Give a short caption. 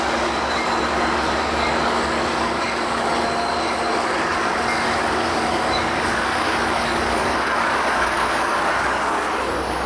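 Metrolink diesel-hauled commuter train rolling slowly past. A thin, high wheel squeal rises gradually in pitch over a steady rumble and hum, with a few short sharp clicks.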